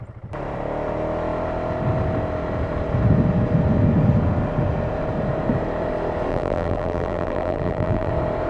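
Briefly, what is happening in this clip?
Polaris Sportsman 570 ATV's single-cylinder engine running under way, with a steady whine over the engine note.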